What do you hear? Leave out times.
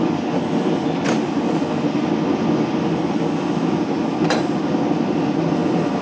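Hydraulic forging press running with a steady drone from its pump while its flat dies squeeze a red-hot steel blade.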